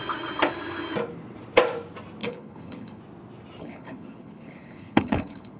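Hand work on a new aluminium gutter: a short whir of a cordless drill at the start, then a handful of sharp clicks and knocks on the metal gutter and its hangers. A loud, harsh scrape begins near the end.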